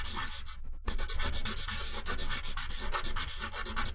Sound effects > Objects / House appliances
Pencil - Writing and Taps
Intense scribbling, tapping, and writing with a pencil on a piece of paper.
note, tapping, studying, crayon, writing, paper, chalkboard, shading, chalk, drawn, written, pencil, tap, drawing